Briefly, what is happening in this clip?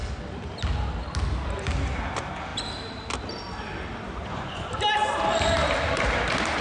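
A basketball bounced a few times on a hardwood court around a free throw.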